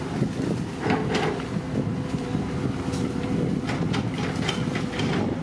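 Excavator's diesel engine running steadily under work, with a number of sharp metallic clanks and knocks from the machine at irregular intervals.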